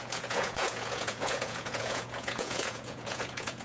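Crinkling plastic wrapper of an Oreo cookie package being pulled and torn open by hand, with a couple of sharp snaps along the way.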